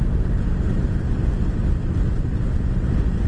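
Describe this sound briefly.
Kawasaki Vulcan 900 V-twin cruiser engine running steadily at cruising speed, heard with heavy wind rumble on a helmet-mounted camera microphone.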